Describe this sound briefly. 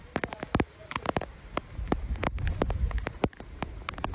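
Rain.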